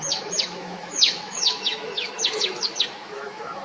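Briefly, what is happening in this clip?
Wild birds chirping in forest.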